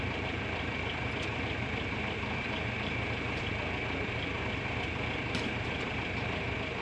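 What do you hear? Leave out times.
Tractor engine idling steadily, with a few sharp knocks from work on the cab.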